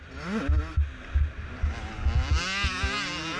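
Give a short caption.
2014 Kawasaki KX85 two-stroke single engine revving hard, its pitch climbing and falling again and again as the rider works the throttle and gears, with wind buffeting the helmet-mounted mic.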